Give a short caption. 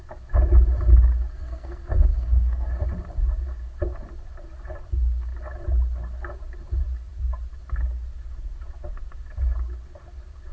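Wooden outrigger sailing canoe under way: a low, uneven rumble of wind and water along the hull, with a few sharp knocks or slaps.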